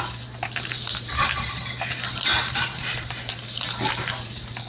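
A cat batting at a plastic ball-track toy: scattered clicks and rattling knocks, the sharpest right at the start and about two and a half seconds in.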